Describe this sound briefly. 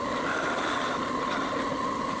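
Drill press motor running steadily while its bit bores tuner holes in a Cuban mahogany bass headstock.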